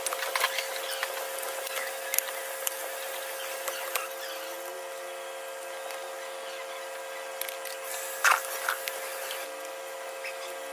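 Scattered light clicks and metallic clinks of hand tools on the parts of a MAN D2866 truck diesel engine being taken apart, over a steady hum. One louder clink comes about eight seconds in.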